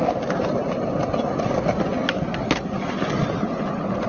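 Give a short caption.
Skateboard wheels rolling over smooth pavement, a steady rumble.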